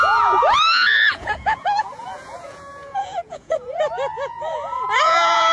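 Young men screaming and yelling as they leap off a high diving platform into a pool, their voices sliding wildly in pitch. A quieter stretch follows, then a long held shout near the end.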